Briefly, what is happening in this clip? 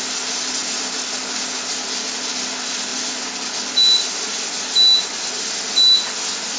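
Automated pressure-cooking machine holding pressure at about 0.8 bar, giving a steady hiss with a faint hum. Four short high beeps.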